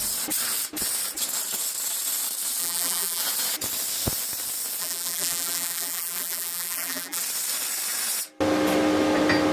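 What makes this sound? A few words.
welding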